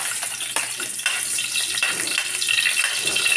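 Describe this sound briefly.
Garlic hitting hot oil in a wok and sizzling.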